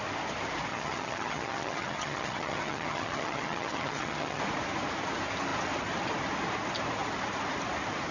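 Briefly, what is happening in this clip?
Steady rain falling: a dense, even hiss with a few single drop ticks.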